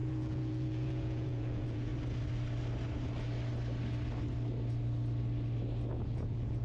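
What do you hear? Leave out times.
Outboard motor of a small wooden fishing boat running steadily under way.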